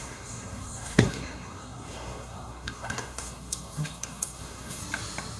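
Light knocks and ticks of a wooden rolling pin and hands working dough on a wooden rolling board, with one sharper knock about a second in.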